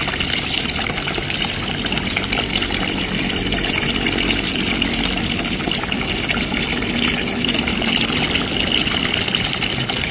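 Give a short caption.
Goldfish crowding and thrashing at a pond's surface, making a steady trickling, splashing water noise full of many small splashes.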